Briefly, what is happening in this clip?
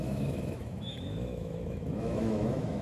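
Several motoball motorcycles' engines running and revving on a dirt pitch, their pitch rising and falling as the riders accelerate and ease off.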